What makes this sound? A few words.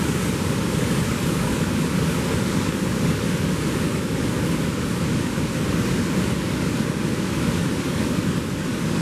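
dam spillway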